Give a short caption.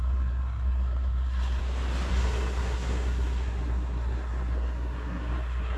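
Atlantic Ocean surf breaking on a beach: three waves in turn, each a rush of noise that builds and fades, over a steady low rumble.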